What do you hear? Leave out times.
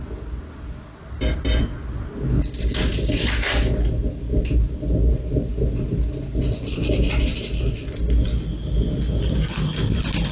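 A metal utensil clinks against a stainless steel pot as instant noodles are stirred in boiling water.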